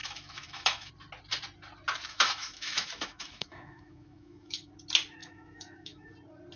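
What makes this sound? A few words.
plastic trunking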